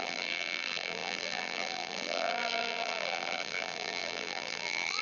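Goats bleating: two drawn-out bleats about three seconds apart, each held at a steady pitch. Near the end a louder, higher voice comes in.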